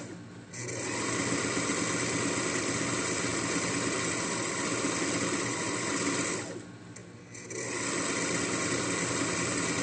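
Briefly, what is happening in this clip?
Electric Singer domestic sewing machine running steadily as it stitches an edge finish on a fabric edge.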